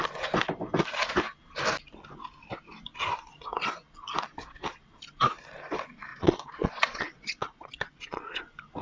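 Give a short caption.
Crushed matcha ice being bitten and chewed close to a clip-on microphone.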